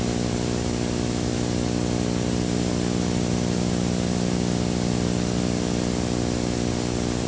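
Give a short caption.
Steady electrical hum with hiss, unchanging throughout and with no other sound: the noise floor of a silent home-movie transfer.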